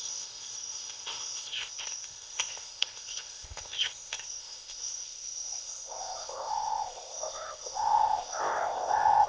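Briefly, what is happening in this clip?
Rainbow lorikeet giving short, sharp screeches, singly and in quick clusters, over a steady high buzz in the background.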